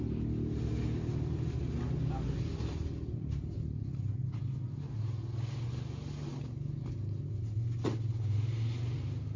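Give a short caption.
A vehicle engine idling steadily.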